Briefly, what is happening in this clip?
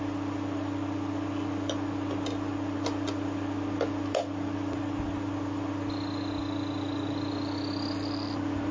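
Sharp plastic clicks and knocks from hands handling a wall-mountable CD player, its disc and its remote, scattered over a steady low hum.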